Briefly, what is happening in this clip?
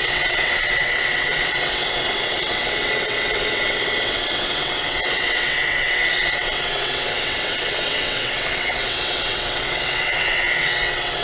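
Variable-speed electric rotary buffer with a foam pad, set at about 1200 and locked on, running steadily while buffing polish into an aluminum pontoon. A continuous high whine that wavers slightly in pitch.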